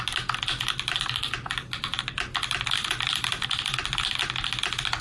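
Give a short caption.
Steady fast typing on a Canoe Gen2 mechanical keyboard with an aluminium plate, SOHO switches lubed with Krytox 205g0 and filmed, and GMK keycaps.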